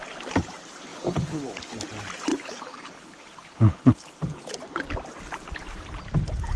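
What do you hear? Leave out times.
Canoe paddles dipping and pulling through calm river water.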